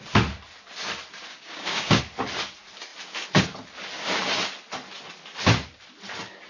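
Heavy paper sacks of sugar thumping down onto a stack, four dull thuds a second or two apart, with the paper rustling as the sacks are shifted into place.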